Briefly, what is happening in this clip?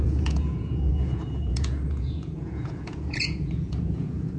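A rainbow lorikeet feeding from a hand-held clear plastic container of rice, with scattered sharp clicks of beak and plastic being handled.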